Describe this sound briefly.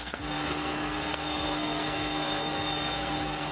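3D-printed two-stage regenerative (side-channel) compressor running at speed with a steady high whine.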